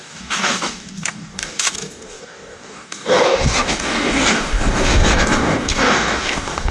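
Footsteps and clothing rustle of people walking a dirt trail, starting about three seconds in. Before that, only a few faint clicks and rustles.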